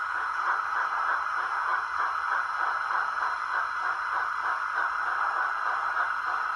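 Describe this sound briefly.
Model steam locomotives running on a layout: a steady, rapid pulsing hiss of chuffing and running gear.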